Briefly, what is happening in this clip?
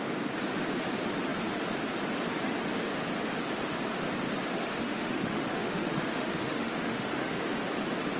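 Steady rushing water, an even unbroken hiss with no distinct events.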